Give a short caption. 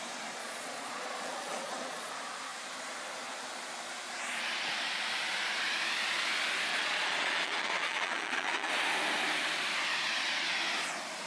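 Pressure-washer jet spraying onto wooden deck boards: a steady hiss that swells and fades as the nozzle sweeps.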